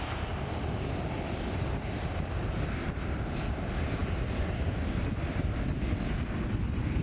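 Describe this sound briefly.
Boeing 737-500 airliner's CFM56 turbofan engines running at takeoff as it rolls along the runway: a steady, loud jet-engine noise with a deep low rumble.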